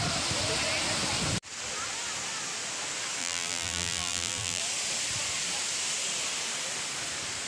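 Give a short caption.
Mallela Theertham waterfall crashing into its rock pool: a loud, steady rush of falling water.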